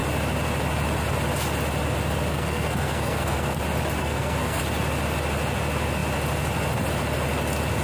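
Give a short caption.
Steady drone of large machinery on the vessel's deck: a low hum with a thin, steady high whine over it and scattered faint clicks.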